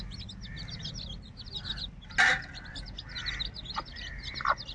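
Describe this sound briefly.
Young chickens peeping, with short, downward-sliding calls scattered through, over a continuous fast, high-pitched chirping.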